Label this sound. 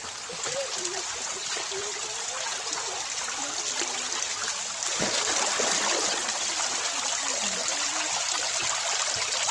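trickling water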